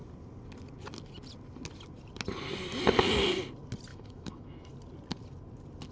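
Trading cards in rigid plastic toploaders being flipped through by hand, with scattered light clicks as the plastic holders knock together and a louder rustling scrape a little after two seconds in that lasts about a second.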